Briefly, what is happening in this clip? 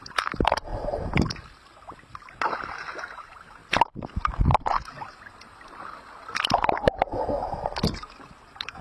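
Seawater around a camera being dipped in and out of the sea: muffled underwater gurgling and sloshing, broken by many sharp splashes and knocks as it goes under and breaks the surface.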